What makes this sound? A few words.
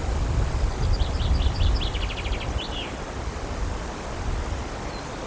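bird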